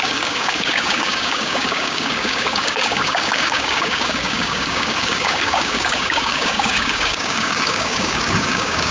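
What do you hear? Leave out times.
Stream water trickling and running steadily.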